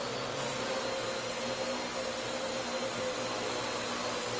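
Parrot AR Drone 2.0 quadcopter hovering: a steady whine of its four geared electric motors and spinning propellers, with the pitch wavering slightly as it manoeuvres.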